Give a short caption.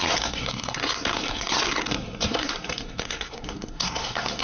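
Foil wrapper of a Topps Chrome baseball card pack crinkling and tearing as gloved hands open it.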